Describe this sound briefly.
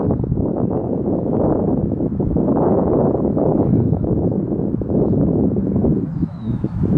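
Wind buffeting the microphone.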